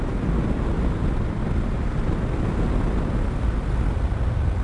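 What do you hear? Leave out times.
Steady rush of wind buffeting the microphone of a Bajaj Dominar motorcycle cruising fast on an expressway, with the bike's engine and road noise underneath.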